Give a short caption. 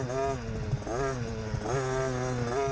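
Motocross bike engine heard on board, revving up and dropping back again and again as the rider accelerates, shifts and backs off around the track.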